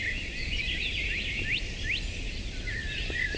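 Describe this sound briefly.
Many small forest birds singing at once, with overlapping chirps and trills, over a steady low rumble of background noise.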